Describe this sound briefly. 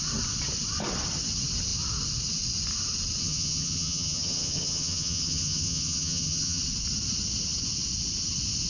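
Outdoor ambience: a steady high-pitched insect drone.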